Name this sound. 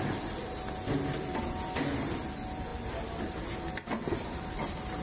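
binding machine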